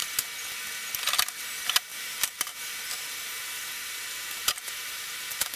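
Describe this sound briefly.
Washing-machine wire harness being handled by hand while its electrical tape is stripped off: scattered small clicks and rustles.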